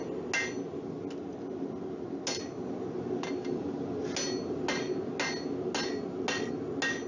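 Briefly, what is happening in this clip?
Hand hammer striking hot steel on an anvil, each blow ringing out.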